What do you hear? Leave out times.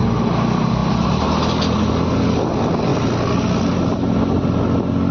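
Small scooter engine running while riding, its pitch rising and falling with the throttle.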